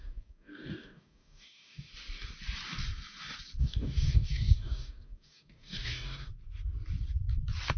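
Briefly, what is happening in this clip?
Handling noise of a machete being put into a stiff new leather sheath: rustling and scraping as the blade slides in, over a low rumble.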